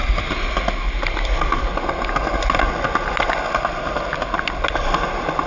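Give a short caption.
Skateboard wheels rolling over wet pavement, a steady watery hiss, with frequent sharp clacks and knocks from the board.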